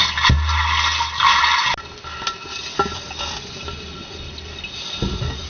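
Underwater bubbling and splashing of a scuba diver's air bubbles at an open diving bell: a loud fizzing hiss with a low thump about half a second in, which drops abruptly to a quieter hiss with a few light clicks about two seconds in.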